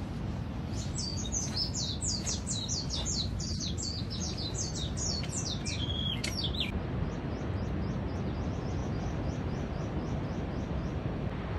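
A songbird singing a rapid run of high, falling notes for about six seconds, then a fainter series of repeated notes, over a steady low background rumble.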